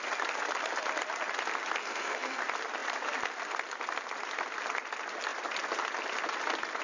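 Crowd applauding: many hands clapping steadily.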